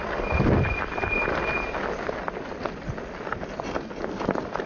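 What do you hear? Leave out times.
E-bike riding off road over a rough dirt trail.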